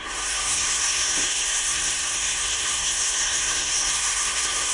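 1/18 FMS Atlas 6x6 RC truck's electric motor and geared drivetrain whirring as it spins up and runs at a steady speed.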